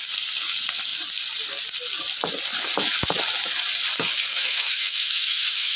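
Onions, chillies and curry leaves sizzling steadily in hot oil in a steel kadai, with a few sharp clicks through the middle as a wooden spatula stirs and knocks against the pan.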